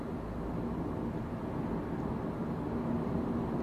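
Steady road and engine noise inside a moving car's cabin: an even rumble with a faint steady hum.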